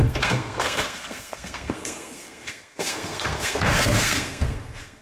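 Wooden interior door being handled, with knocks and a clatter. The loudest is just under four seconds in.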